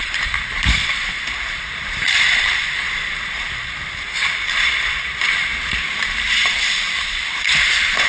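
Ice hockey skate blades scraping and carving across the ice, heard from a helmet-mounted camera, with a few sharp clacks of sticks and puck, the loudest near the end.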